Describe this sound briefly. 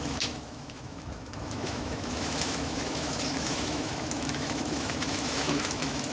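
A swarm of giant honey bees buzzing as they pour off their exposed comb.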